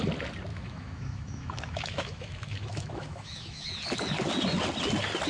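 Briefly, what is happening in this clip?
Water splashing and sloshing in rough bursts as a big hooked tambacu is fought at the bank.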